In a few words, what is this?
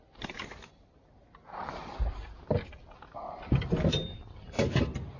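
landing net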